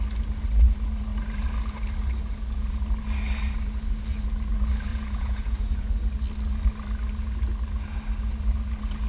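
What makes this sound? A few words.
boat motor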